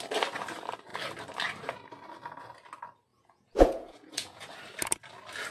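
A dog barking and whining in short calls, then a sudden loud thump just before four seconds in.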